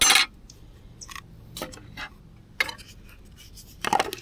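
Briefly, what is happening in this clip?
Coffee is poured briefly from a camp-stove pot into a camp mug.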